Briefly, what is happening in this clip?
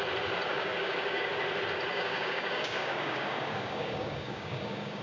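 Metal lathe running, taking a cut on a bronze bushing held on a mandrel between centers.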